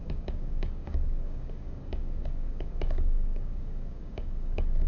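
Stylus tip tapping and clicking on a tablet's glass screen while handwriting, irregular light clicks a few times a second, over a low background rumble.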